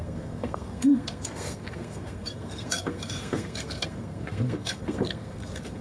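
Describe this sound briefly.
Close-up eating sounds of people chewing rice and canned tuna by hand, with scattered short clicks and clinks of a spoon against a bowl and plates.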